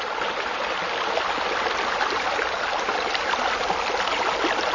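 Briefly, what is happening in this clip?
Steady rush of water from a small waterfall spilling and splashing into a pool.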